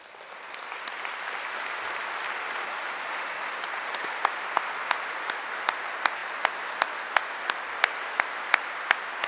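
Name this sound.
applause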